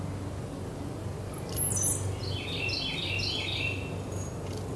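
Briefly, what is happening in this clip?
Small bird chirping.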